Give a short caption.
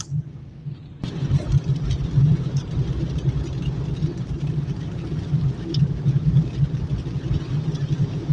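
Car cabin sound while driving in the rain: a steady low rumble of engine and tyres on the wet road, with scattered light ticks of rain on the glass.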